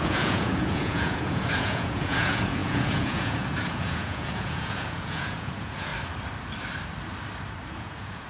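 Flat wagons loaded with steel, moved by an SM42 diesel shunter, rolling slowly past with a low rumble and repeated short metallic clanks from the wheels and couplings. The sound fades steadily as the wagons move away.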